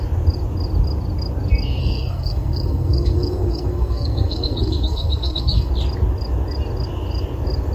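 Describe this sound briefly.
Outdoor nature ambience: an insect, cricket-like, chirps steadily in an even high pulse, while songbirds give scattered whistles and short trills, over a constant low rumble.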